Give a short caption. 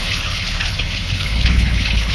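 Crushed limestone pouring and rattling out from under a dump truck's partly open tailgate onto the ground, a steady gritty crackling hiss.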